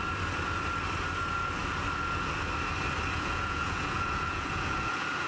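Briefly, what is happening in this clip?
Engine of a road construction machine running steadily, with a high steady whine over a low rumble.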